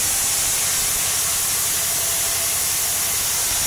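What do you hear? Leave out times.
Large sawmill band saw running and ripping dry sengon (Falcataria/Albizia) slabs into boards. The blade makes a loud, steady, high-pitched rushing noise through the wood.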